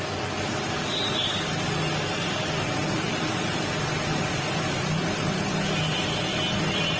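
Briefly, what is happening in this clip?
Steady background noise, a hiss and rumble at an even level throughout, with a few faint short high tones here and there.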